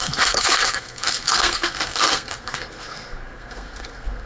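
Foil hockey card pack wrapper crinkling as it is torn open by hand, in several loud bursts over the first two and a half seconds, then quieter handling.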